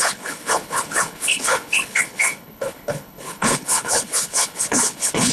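Paintbrush bristles rasping back and forth over a wooden dresser top while spreading black chalk paint, about four strokes a second, pausing briefly around two and a half seconds in. A few short high squeaks come about one and a half seconds in.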